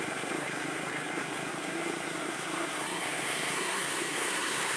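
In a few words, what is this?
truck engine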